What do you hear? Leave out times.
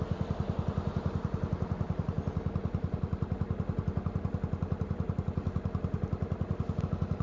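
Yamaha SR400's single-cylinder four-stroke engine running through a Goods tapered-cone slip-on muffler while under way.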